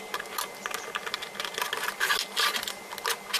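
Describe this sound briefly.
Small screwdriver clicking and scraping in the screw terminal blocks of a TPA3116D2 amplifier board, with handling of the board and speaker wires: a run of scattered light clicks and short rustles.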